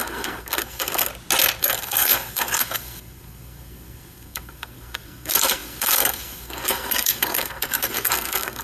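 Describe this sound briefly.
Loose Lincoln cents clinking and sliding on a wooden tabletop as a handful is spread out and sorted by hand. Two spells of rapid clatter.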